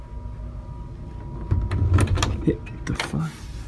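An interior bedroom door being opened: a cluster of clicks and knocks from the knob and latch about halfway in, with a couple of short creaks as the door swings open.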